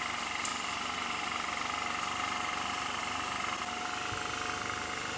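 Respironics EverGo portable oxygen concentrator running with its case off: the brushless-motor three-piston compressor and cooling fan give a steady hum with a high whine.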